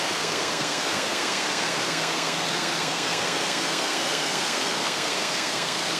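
Steady wind noise, an even hiss, made louder by the camera's telephoto zoom lens.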